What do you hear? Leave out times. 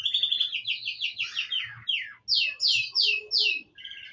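Birds singing and chirping: a near-continuous, varied run of fast trills, buzzy chirps and short whistled notes, broken by brief pauses.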